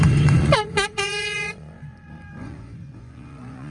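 Off-road enduro motorcycle engine running hard and loud, cut off abruptly under a second in. Then a brief high-pitched tone drops in pitch and holds for about half a second. After it, a faint distant motorcycle engine revs up and down.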